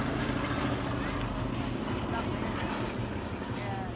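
A B-17 Flying Fortress's four radial piston engines give a steady low propeller drone as the bomber flies low overhead. The drone eases slightly as it banks away.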